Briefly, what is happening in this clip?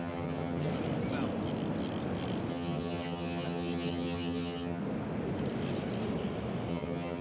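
Fishing reel being cranked steadily to wind in a hooked Chinook salmon, over a steady rush of wind and sea around the boat.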